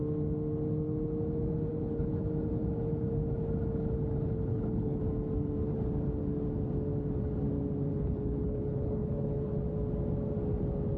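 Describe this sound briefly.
Motorcycle engine running at a steady cruise, its pitch drifting slowly up and down, under heavy wind and road noise on the bike-mounted microphone.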